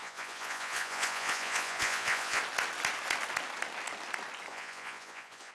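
Audience applauding, building quickly and then fading out, with a few sharp individual claps standing out near the microphone.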